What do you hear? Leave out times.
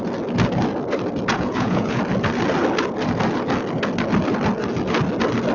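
Dense, unbroken barrage of many fireworks going off across a city: countless overlapping bangs, pops and crackles merging into a continuous rumble.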